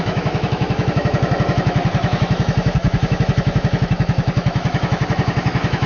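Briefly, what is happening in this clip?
Yamaha Fazzio Hybrid scooter's single-cylinder engine idling steadily through its standard exhaust.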